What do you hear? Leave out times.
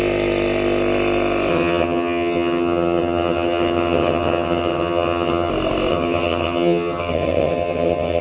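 1977 Puch Pinto moped's 49cc two-stroke engine running under way, rising and falling in pitch a few times as the throttle changes.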